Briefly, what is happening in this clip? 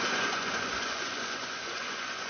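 Small ocean waves washing over shoreline rocks.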